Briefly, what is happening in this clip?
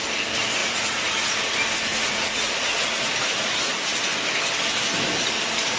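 Inclined chain conveyor feeding cardboard into a horizontal hydraulic cardboard baler, running with a steady mechanical clatter and rattle over a faint hum.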